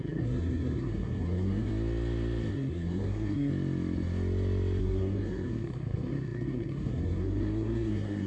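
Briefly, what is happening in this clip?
Kawasaki KLX300 dirt bike's single-cylinder four-stroke engine under way, its pitch climbing and falling over and over as the throttle is opened and rolled off.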